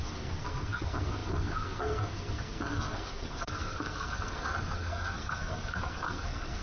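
Water lapping and gurgling against the hulls of a small sailing catamaran, a patter of small irregular ticks over a steady low rumble.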